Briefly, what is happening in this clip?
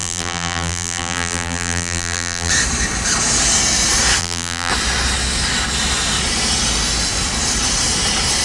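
Oxy-fuel cutting torch flame hissing steadily against a steel control arm.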